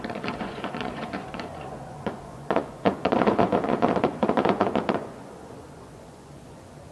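Fireworks crackling in a rapid, irregular string of pops. A lighter spell is followed about two and a half seconds in by a denser, louder volley, which stops short about halfway through.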